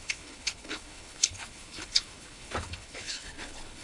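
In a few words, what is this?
eating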